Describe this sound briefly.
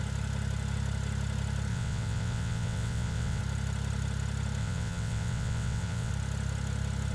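2011 Porsche 911 Turbo S's 3.8-litre twin-turbo flat-six idling steadily with a deep, even note, with no revving.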